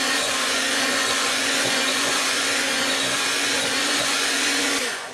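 Electric hand mixer running steadily at one speed, its beaters churning thick tamal dough with raisins in a glass bowl. The motor is switched off near the end and spins down.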